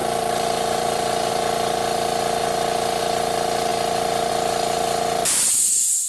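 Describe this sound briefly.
Makita MAC700 Big Bore oil-lubricated air compressor running steadily under load as it fills its tank.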